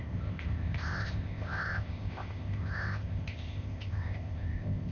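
Crows cawing: about five harsh caws, roughly a second apart, over a steady low rumble.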